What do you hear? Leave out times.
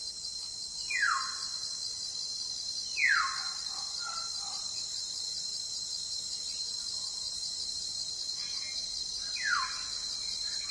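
Steady, high insect chorus with a fast, even pulse.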